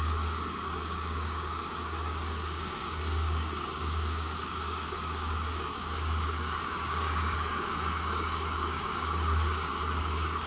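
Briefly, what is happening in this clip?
Engine idling.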